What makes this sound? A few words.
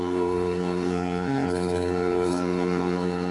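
ship horn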